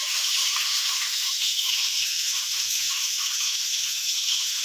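Sliced red onions frying in hot oil with bay leaves in a kadai: a steady sizzle with small crackles.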